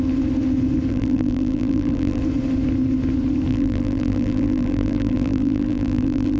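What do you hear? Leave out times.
Electric motor and propeller of an RMRC Strix Strato-Surfer flying wing in cruise, heard from the onboard camera: a steady drone holding one pitch, over a low rumble.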